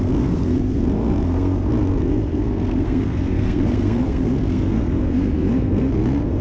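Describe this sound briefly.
Motocross bike engine revving up and down continuously as it is ridden through deep sand ruts, its pitch rising and falling with the throttle.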